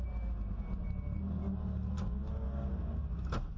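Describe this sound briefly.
Mitsubishi Lancer Evolution race car's turbocharged four-cylinder engine, heard inside the cabin while the car is driven hard on a circuit.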